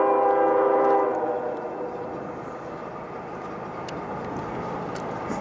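CSX locomotive air horn sounding one chord blast of about a second and a half, over the steady rumble of the train rolling past.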